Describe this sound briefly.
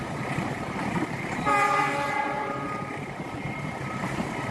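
Argo Bromo Anggrek express train running at speed, a steady rumble of wheels on rail with occasional clicks.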